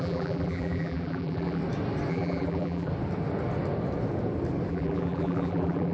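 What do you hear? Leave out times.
Jet noise from a formation of T-50B jet aircraft flying overhead: a loud, steady rushing sound, mostly low.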